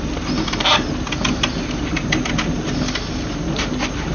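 Kitchen knife peeling a mango, the blade cutting through the skin in short strokes: irregular small clicks and scrapes, with a slightly longer scrape about a second in. A faint steady hum runs underneath.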